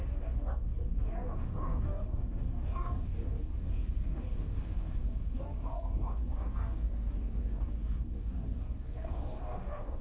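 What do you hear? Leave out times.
Passenger ferry's engine running with a steady low rumble, heard from the open deck as the boat nears the pier, with people talking over it.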